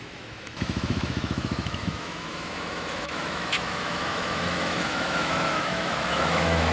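Renault Duster SUV engine running under load as it drives over loose sand and dirt. It gets gradually louder and is loudest near the end as the vehicle comes closer. About half a second in there is a second of rapid low fluttering.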